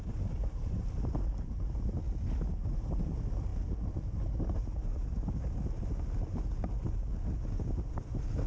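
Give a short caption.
Steady wind buffeting the microphone of a camera riding on a moving dogsled, a constant low rumble with the sled's rushing noise over the snow underneath.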